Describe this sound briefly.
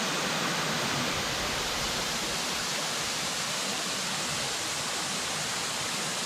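Waterfall.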